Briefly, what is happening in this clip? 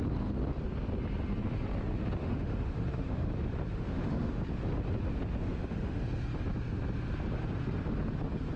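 Benelli TRK 702's parallel-twin engine running steadily as the motorcycle rides off at low speed, heard from on the bike with wind and road noise.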